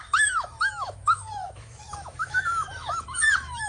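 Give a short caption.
Husky puppies whining and crying: a rapid string of short, high, downward-falling cries, often overlapping.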